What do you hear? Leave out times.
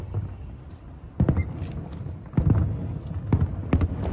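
Aerial fireworks shells bursting in an irregular barrage: repeated sharp booms, each trailing off in a low rumble.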